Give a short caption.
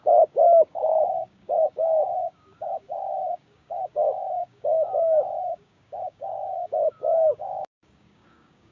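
Spotted doves cooing.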